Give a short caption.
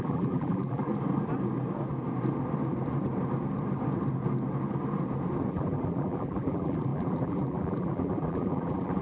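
Steady rush of wind and road noise on a road bike's camera microphone at about 36–39 km/h, unbroken and dull, with no high end.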